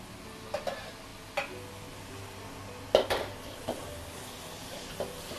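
Metal ladle scraping and clanking against a wok while stir-frying noodles, over a steady sizzle. The clanks come every second or so, the loudest a little past two and a half seconds in.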